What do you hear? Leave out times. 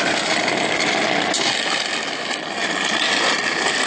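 Drift trikes rolling and sliding down asphalt: a steady rough rumble of hard plastic rear wheels on the road, with a faint wavering whine.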